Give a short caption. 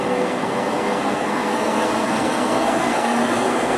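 Berlin S-Bahn class 480 electric trains running, with traction motors whining in several shifting tones over the rumble of wheels on rail. The train noise grows steadily louder.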